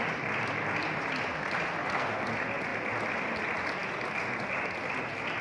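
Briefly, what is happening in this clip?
Spectators clapping steadily after a table tennis rally.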